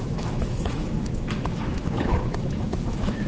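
Stylus tapping and dragging on a tablet screen while writing, a scatter of light irregular clicks over a low steady room hum.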